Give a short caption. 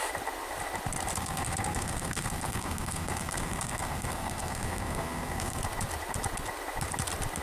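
Computer keyboard typing: a steady stream of irregular key clicks with brief pauses, over a faint steady high tone.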